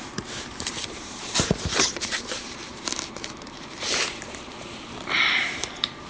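A mailing package being handled and torn open: scattered crinkling and tearing of paper and cardboard, with a few louder rustles about one and a half, four, and five and a half seconds in.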